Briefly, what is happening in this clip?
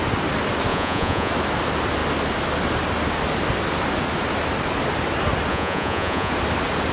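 Steady, even rush of ocean surf and wind.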